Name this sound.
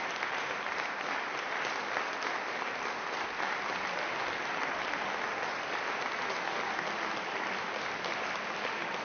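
audience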